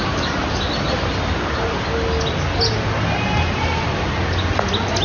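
Outdoor park ambience: a steady low background rumble with faint bird chirps, and a single sharp click about four and a half seconds in.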